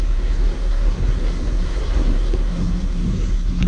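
Steady low rumble of wind buffeting and road vibration on a bicycle-mounted camera while riding, with a brief click near the end.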